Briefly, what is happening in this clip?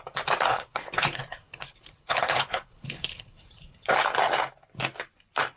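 Steel crimp dies and plastic key tags clattering as they are placed into the compartments of a clear plastic organiser box: irregular clicks and knocks.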